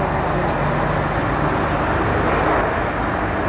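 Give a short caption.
Jet noise from an Airbus A380-841's Rolls-Royce Trent 970 engines as the airliner rolls out on the runway just after touchdown.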